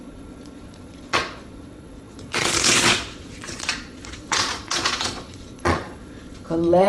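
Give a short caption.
A deck of tarot cards being shuffled and cut by hand.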